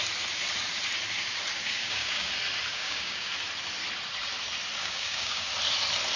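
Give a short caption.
Model Virgin Pendolino train's electric motor whirring and its wheels running on the rails as it circles the layout. It gets louder.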